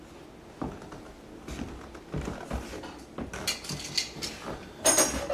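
Metal hand tools, slip-joint pliers and a sink drain wrench, clinking and knocking as they are picked up and handled, with sharper metallic rattles about three and a half and four and a half seconds in.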